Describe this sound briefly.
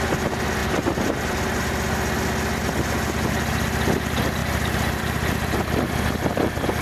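Indian Chief Vintage motorcycle's V-twin engine running steadily at road speed as the sidecar rig cruises, heard from the sidecar.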